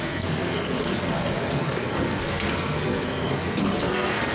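A silicone spatula stirring and scraping sugar as it melts into caramel in an aluminium saucepan on a gas stove, over a steady hiss. There are light scrapes and clicks of the spatula on the pan, with one sharper knock about three and a half seconds in.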